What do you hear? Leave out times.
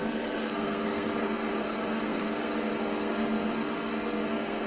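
Optimum D180x300 mini metal lathe running with its spindle turning, giving a steady motor and gear whine.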